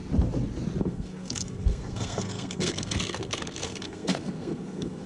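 A clear plastic bag crinkling as it is handled, among knocks and thumps of gear in a bass boat's open storage locker. The crinkling is densest around the middle, over a steady low hum.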